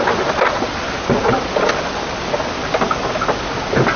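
Scattered light knocks and clicks, the sharpest one about half a second in, with smaller ones at irregular gaps afterwards.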